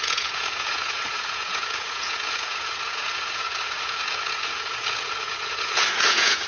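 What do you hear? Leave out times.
Battery-powered Plarail toy train's motor and gears whirring steadily at one pitch, with short bursts of plastic clacking and rattling several times from the cargo terminal toy's levers and mechanism.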